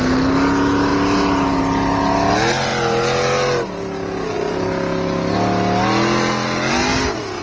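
A pulling tractor's engine running hard at high revs as it speeds down a gravel road. Its note climbs steadily, then steps down and climbs again a few times. Near the end the sound falls away as the tractor passes close by.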